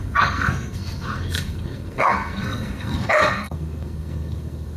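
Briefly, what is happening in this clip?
A dog barks three short times during play.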